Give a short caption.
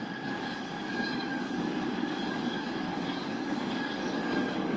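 BNSF intermodal freight train approaching and passing.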